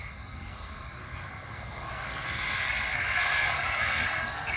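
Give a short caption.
Early-morning countryside ambience.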